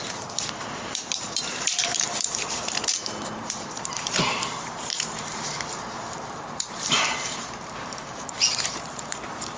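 Thread tap held in locking pliers being turned by hand in an air injection port of a 2ZZ-GE aluminium cylinder head: irregular sharp metal clicks, with a few short squeaky scrapes as the tap cuts.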